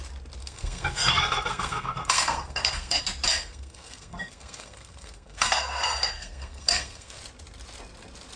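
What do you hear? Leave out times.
Plates, bowls and glasses clattering and clinking as they are set into a metal wire dish rack, in irregular knocks and clinks throughout.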